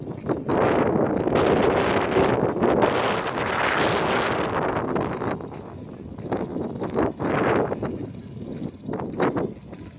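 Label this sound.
wind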